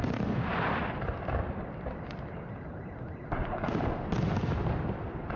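Aerial fireworks shells bursting with sharp bangs and crackling over a steady low rumble. A cluster of bangs comes right at the start, crackling follows about half a second in, and a second cluster of bangs comes about three seconds in.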